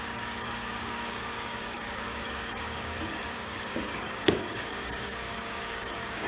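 Hand brush with plastic bristles scrubbing back and forth over a wet etched zinc plate, a rubbing scrape with each stroke, over a steady hum. A single sharp knock about four and a half seconds in.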